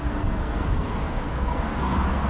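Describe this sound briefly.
City street traffic: a steady rumble of vehicles.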